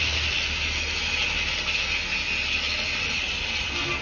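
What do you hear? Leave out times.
Power tool cutting into plastered, painted masonry, throwing up dust.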